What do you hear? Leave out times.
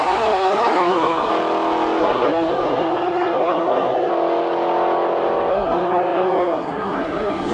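Supercharged big-block V8 of a Mk1 Ford Zephyr drag car, very loud.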